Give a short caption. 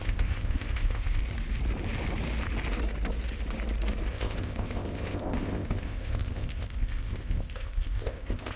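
Wind buffeting the action camera's microphone as a mountain bike rolls down rocky desert trail, with the knobby tyres crunching over loose gravel and the bike rattling continuously.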